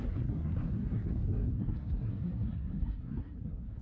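Gusty wind buffeting a GoPro microphone on a kayak at sea: a low, steady rumble that grows fainter toward the end.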